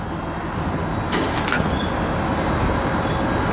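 Steady low rumble of vehicles and machinery running, with a couple of brief metallic clatters about one and a half seconds in.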